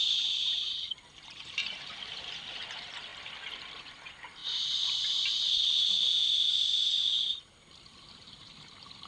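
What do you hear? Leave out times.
A scuba diver breathing through a regulator underwater, heard through the camera's housing.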